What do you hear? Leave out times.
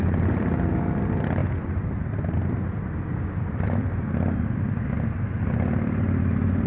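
Motorcycles riding in a large group.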